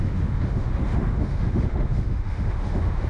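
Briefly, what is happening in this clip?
Steady wind rumble on the microphone of a camera on a moving bicycle at about 19 km/h, over the rolling of a Cannondale Topstone gravel bike's tyres on a dirt forest trail, with scattered light ticks and rattles from the bike.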